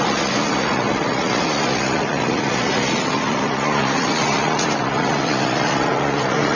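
Steady, loud drone of concrete-making machinery running: the motor-driven drum concrete mixer turning, with a constant low hum.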